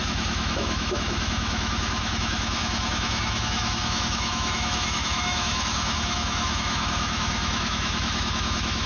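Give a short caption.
Vertical band sawmill running steadily while it rips albasia boards into rafter battens.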